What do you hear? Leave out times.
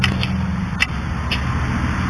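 Small compressed-air-engine cart.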